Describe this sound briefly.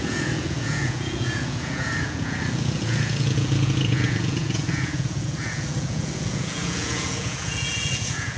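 Street traffic dominated by motorcycle engines running, a steady low hum.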